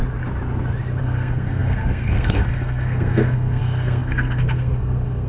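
A boat's engine running with a steady low drone, with a few short knocks and scrapes.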